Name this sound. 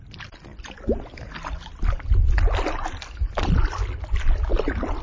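kayak paddle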